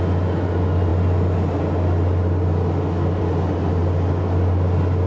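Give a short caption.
Steady deep hum of heavy machinery during the rocket's rollout to the launch pad, with a faint high whine that wavers up and down. The sound changes abruptly a few times.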